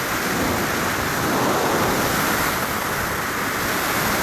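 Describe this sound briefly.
Wind rushing over a body-mounted camera's microphone in wingsuit flight.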